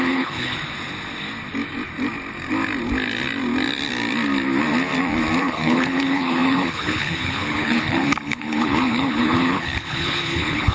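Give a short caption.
Racing quad engines at full race pace on a dirt track, heard on board. The engine note keeps rising and falling as the quad accelerates and backs off through corners and straights, with short knocks from the ruts.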